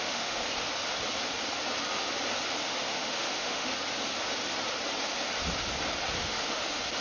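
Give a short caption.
Steady, even rushing outdoor noise.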